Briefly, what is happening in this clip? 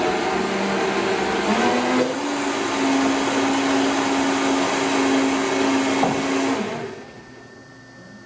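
Vitamix blender motor running steadily, whipping an oil, ginger and garlic dressing into an emulsion.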